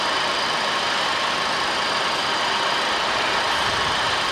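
Steady flight-deck noise of a Boeing 737-800 on short final, with gear down and flaps at 40: an even rush of airflow and engine noise, with a few faint high steady tones above it.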